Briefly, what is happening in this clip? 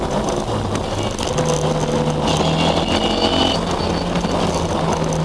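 Engine of a historic Ford Escort rally car heard from inside the cabin at stage pace, climbing in pitch again and again as it pulls through the gears, dropping back at each gear change.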